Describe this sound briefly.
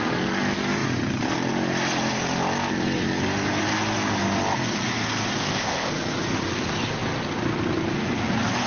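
Several quad ATV engines running and revving as they drive through water and mud, the pitch rising and falling with the throttle, over a steady splashing hiss.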